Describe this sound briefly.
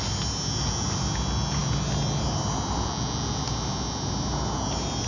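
Steady, shrill chorus of crickets or similar night insects.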